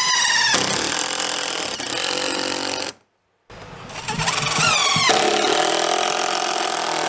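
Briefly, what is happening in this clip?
Cordless drill driving two long wood screws through 2x4 blocking into the floor framing, one after the other.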